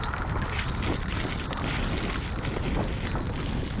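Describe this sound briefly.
Heavy, steady wind buffeting the microphone, with the splashes of surfski paddle strokes cutting through it as short sharp hits.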